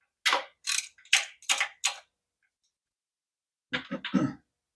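Ratchet wrench with a spark plug socket being worked in quick short strokes to loosen a spark plug, a sharp burst of clicking about twice a second, five times. About four seconds in comes a shorter, duller clatter.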